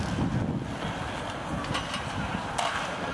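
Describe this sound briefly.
Outdoor stadium ambience: a steady low rumble and hum of distant voices.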